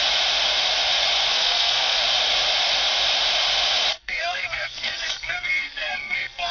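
Steady hiss from an amateur FM radio receiver with no signal, heard while the ISS downlink is unkeyed between exchanges. It cuts off sharply about three and a half seconds in as the station transmitter keys up, and a man's voice follows over the radio.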